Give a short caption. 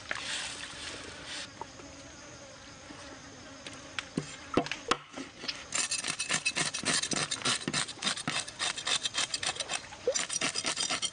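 Knife scraping the scales off a whole red fish on a wooden board.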